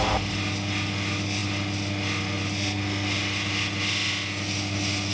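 Motor-driven sharpening wheel running with a steady hum while a wood chisel's bevel is held against it, giving a steady hissing rub as the burr is honed off the edge.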